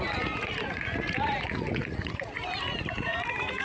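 Distant, overlapping voices of players and spectators chattering and calling out across an outdoor playing field.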